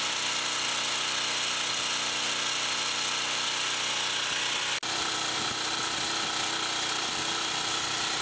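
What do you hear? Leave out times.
Small portable gas generator engine running at a steady speed.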